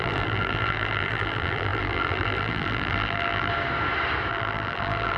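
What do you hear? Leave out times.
Boeing 787-9 Dreamliner's jet engines at takeoff thrust as the airliner rolls down the runway and lifts off. It is a steady, loud engine noise with whining tones that slowly fall in pitch as the aircraft passes.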